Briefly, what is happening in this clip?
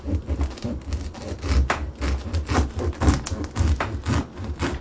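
Knife cutting through the crisp crust of a round sourdough loaf.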